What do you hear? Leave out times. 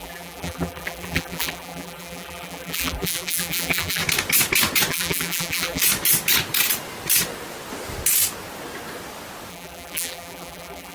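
Hand screwdriver driving a screw through a metal bracket into a plastic pipe fitting.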